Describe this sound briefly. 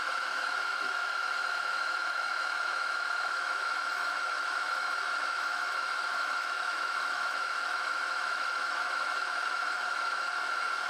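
Small milling machine running with a steady whine as an end mill takes a clean-up cut along the outside faces of a small metal part held in a vice.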